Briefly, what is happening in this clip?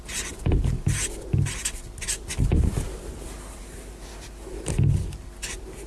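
Felt-tip marker writing digits on a board: a stream of short, quick scratching and tapping strokes as each figure is drawn, with a few louder low knocks.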